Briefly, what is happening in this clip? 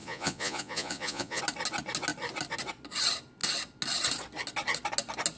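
A kitchen utensil stirring and scraping a thick starch-and-agar cheese mixture around a speckled nonstick pan on the burner: a fast, continuous rasping with a few short pauses. The mixture is being cooked down until it thickens.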